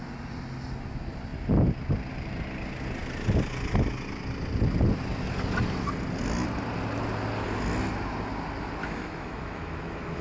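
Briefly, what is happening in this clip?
Road traffic on a multi-lane highway.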